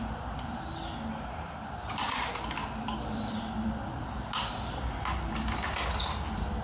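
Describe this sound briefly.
Light plastic clicks and taps from a toy helicopter being handled and turned over in gloved hands: a few separate clicks.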